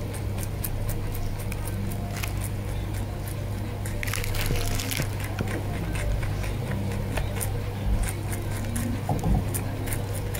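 Lop-eared rabbit chewing and tearing fresh leafy greens: faint, quick crunching clicks, with a louder spell of tearing about three and a half to four and a half seconds in. A steady low hum runs underneath.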